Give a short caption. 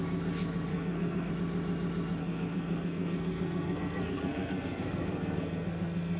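Mercedes M113 5.0 V8 with a Garrett G40-1150 turbo idling steadily, with the exhaust valve opened.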